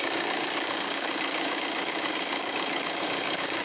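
VW Golf's 2-litre diesel idling steadily while the steering is turned to lock, with no whine from the steering, which is judged to be in good order.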